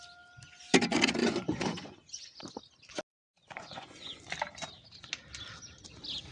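A steel shovel scraping and patting wet concrete around a wooden post, loudest for about a second early on. After a break, quieter shovel knocks in soil, with small birds chirping in short falling notes near the end.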